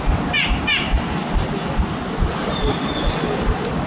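A bird calling near the water: short runs of quick falling chirps, three of them in the first second, then a thin high whistled note later. Underneath runs a low soft thumping, a few times a second.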